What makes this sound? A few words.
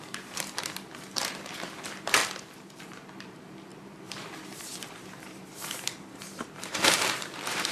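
plastic bag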